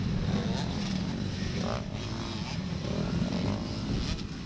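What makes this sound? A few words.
dirt bike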